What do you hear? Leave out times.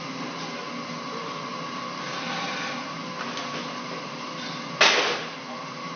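Steady mechanical hum with a constant high whine over a low rumble.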